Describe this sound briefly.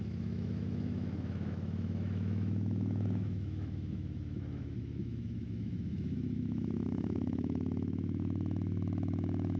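Harley-Davidson Fat Bob's V-twin engine running through a KessTech ESM3 exhaust in legal mode while riding.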